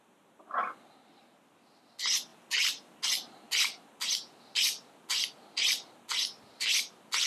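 Fillet knife being honed on a sharpening rod: the blade is drawn along the rod in short scraping strokes, about two a second, starting about one and a half seconds in.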